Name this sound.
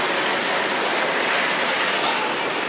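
train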